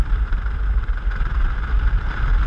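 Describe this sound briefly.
Wind rushing over an action camera's microphone on a paraglider in flight.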